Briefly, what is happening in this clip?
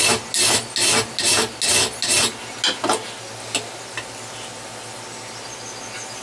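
Hand file rasping across a piece of metal angle held in a bench vise, being filed to bring its edge square.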